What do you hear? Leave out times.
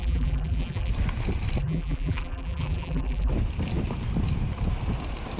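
Mountain bike riding down a rough trail: wind rumbling on the camera microphone over tyre noise, with frequent clicks and rattles from the bike.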